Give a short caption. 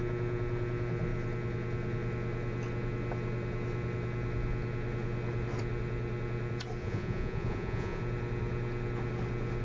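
A steady electrical hum with several fixed tones runs throughout. Now and then there are soft clicks and taps of a metal fork against a styrofoam food container.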